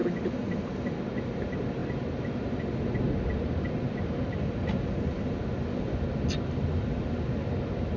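Steady engine and road noise inside a moving Toyota Wigo hatchback. A light ticking about three times a second runs through the first half, and one short, sharp, high-pitched sound comes about two-thirds of the way through.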